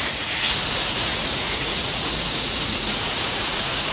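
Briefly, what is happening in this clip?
Compressed air hissing out of a Soilmoisture 0505 compressor as the pressure is bled down through a cloth held at the outlet.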